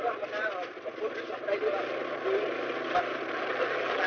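People's voices talking over a dense, noisy background, with a sharp knock about three seconds in.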